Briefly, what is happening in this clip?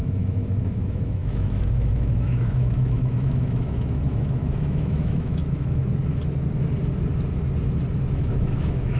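A car driving along a road: a steady low rumble of engine and road noise.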